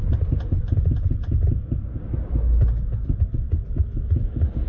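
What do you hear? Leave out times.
Inside the cab of a moving Scania P410 truck: steady low engine and road rumble.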